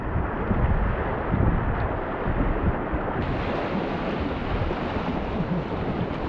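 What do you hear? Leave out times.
Rushing whitewater around a kayak, with wind buffeting the microphone.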